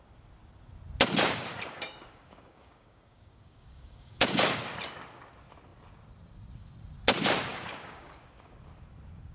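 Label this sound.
rifle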